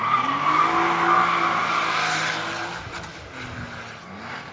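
Competition car's engine at high revs, accelerating hard out of a hairpin. The note climbs at the start and is loudest about half a second in, dips about two and a half seconds in, then climbs again near the end as the car pulls away.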